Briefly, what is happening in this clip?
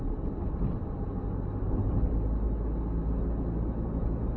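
Car driving along a road.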